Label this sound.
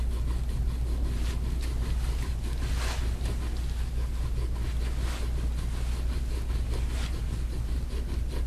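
gua sha tool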